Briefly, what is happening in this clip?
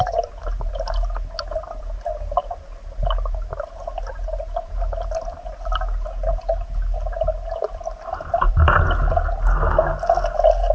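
Muffled underwater sound of lagoon water moving around a spearfishing diver.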